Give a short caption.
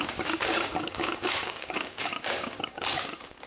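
A person sucking air hard through a toy pig-snout nose piece in a run of quick, noisy breaths, trying to lift small plastic fruit pieces by suction.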